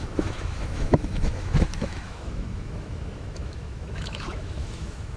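A hand splashing in shallow creek water as a trout is let go, with a few sharp splashes about a half and one and a half seconds in over a steady low rumble.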